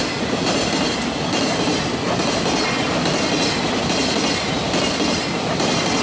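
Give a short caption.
Freight train running past, its wheels clacking over rail joints in a steady, repeating rhythm.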